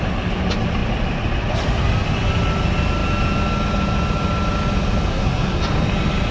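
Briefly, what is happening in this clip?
Steady engine idle with a faint whine from the hydraulics as the cattle catcher body's rear loading ramp lowers on a Mahindra Bolero.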